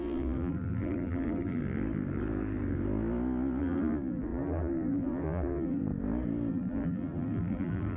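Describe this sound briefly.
Dirt bike engine revving up and dropping off again and again as the bike is ridden hard.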